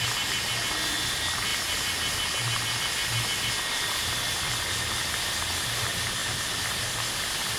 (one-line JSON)
{"title": "白玉瀑布, Jhiben - Cicadas and Insects", "date": "2014-09-04 18:06:00", "description": "Cicadas sound, Insects sound, No water waterfall, Broken water pipes\nZoom H2n MS+XY", "latitude": "22.69", "longitude": "121.02", "altitude": "164", "timezone": "Asia/Taipei"}